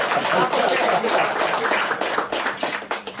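Audience applauding in a small room, with voices talking over the clapping; the applause dies away near the end.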